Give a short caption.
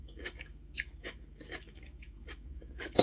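A person chewing a mouthful of fried spaghetti with sausage.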